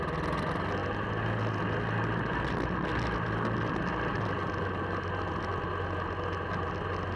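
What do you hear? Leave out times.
1999 Honda Fourtrax 300 ATV's single-cylinder four-stroke engine running at low trail speed.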